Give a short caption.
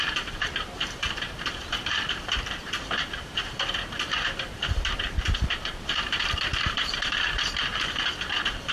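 Wooden handlooms clattering as they are worked, a fast, continuous rattle of wooden clacks and knocks from the beaters, shuttles and treadles.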